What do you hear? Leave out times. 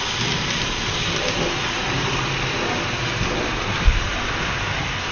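An N-gauge model train running on its track.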